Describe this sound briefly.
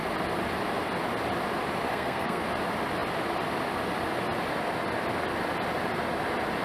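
Steady rushing noise of an aircraft in flight heard from inside its cabin, the drone of the engines mixed with airflow over the fuselage.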